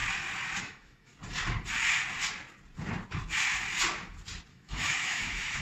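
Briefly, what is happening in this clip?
Paint roller on a telescopic pole rolling thinned joint compound along plasterboard ceiling joints.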